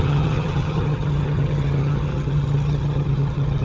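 Motorcycle engine running steadily at cruising speed, a low even hum under road and traffic noise.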